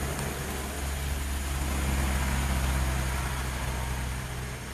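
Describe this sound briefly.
Motor vehicle engines running as road traffic: a low engine hum that swells louder several times.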